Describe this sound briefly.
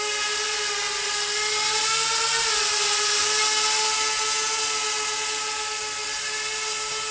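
Electric motors and twin ringed rotors of a Z-2 bi-copter RC aircraft flying close by: a steady high whine.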